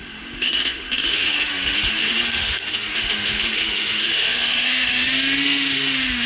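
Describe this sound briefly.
Dirt bike engine revving up and down as it is ridden, the pitch rising and falling with the throttle.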